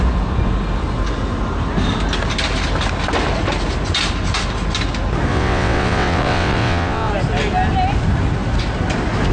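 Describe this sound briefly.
Outdoor street ambience: a steady low rumble of traffic with scattered knocks and clicks and faint indistinct voices.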